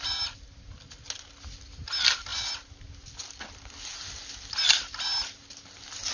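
Cordless electric pruning shears with a brushless motor (Kebtek KTE-35) whirring in three short bursts as the blade closes through branches, about two and a half seconds apart, with sharp clicks between the cuts.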